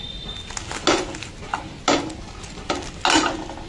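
Three clattering knocks about a second apart, the last the loudest, as a grilled sandwich is taken out of a nonstick frying pan and the pan and utensils are knocked about.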